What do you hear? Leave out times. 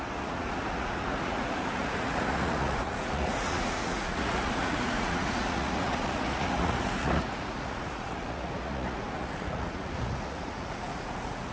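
Road traffic noise.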